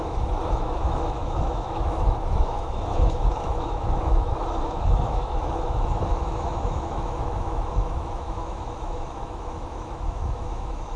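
BMX bike tyres rolling along wet asphalt, a steady road noise, with wind buffeting the handlebar-mounted camera's microphone.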